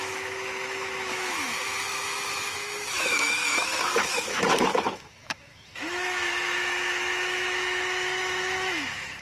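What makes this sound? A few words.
RC excavator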